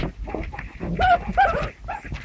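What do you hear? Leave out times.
Great Dane puppies yelping and whimpering in short, high, rising-and-falling cries.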